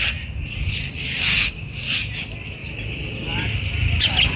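Steel spatula scraping and turning chicken pieces in an iron wok: a few short scrapes, the loudest two close together near the end, over a faint steady high hiss.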